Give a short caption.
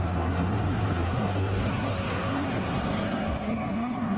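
Zürich tram running along street track, heard at an open window: a steady rolling noise of wheels on rails and rushing air over a low motor hum.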